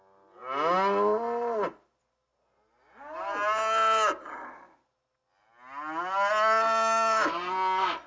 enscherange, cow herd
A herd of cows nearby the street on a big meadow. A short excerpt of the sound of them mooing on a mild windy summer afternoon.
Eine Kuhherde nahe der Straße auf einer großen Wiese. Ein kurzer Auszug aus dem Geräusch von ihrem Muhen an einem milden windigen Sommernachmittag.
Enscherange, troupeau de vaches
Un troupeau de vaches dans une prairie proche de la route. Petit extrait du son de meuglement sur fond d’après-midi d’été doux et venteux.
Luxembourg